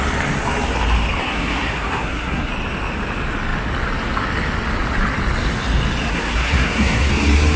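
City road traffic passing on wet asphalt: a steady hiss of tyres on the wet road, with a deeper engine rumble that swells near the start and again towards the end.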